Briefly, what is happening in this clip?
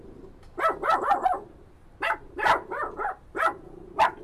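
A run of animal calls in two edited segments: first, short loud calls over a steady hum.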